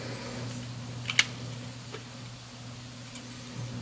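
Flush cutters snipping the copper wire leads of a toroid inductor on a circuit board: a few sharp, quiet clicks, the loudest about one and a half seconds in. A faint low hum sits underneath.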